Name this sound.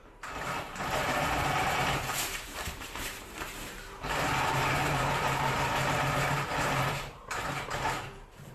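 sewing machine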